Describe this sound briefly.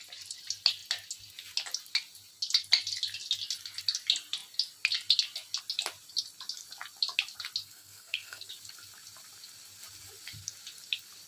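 Samosas deep-frying in hot oil in a wok.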